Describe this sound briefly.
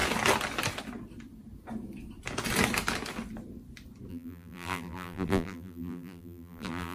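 Zip-lock plastic freezer bag rustling and crinkling, with light clicks and knocks, as frozen food portions are packed into it by hand.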